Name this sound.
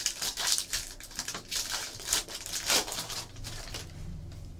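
card pack wrapper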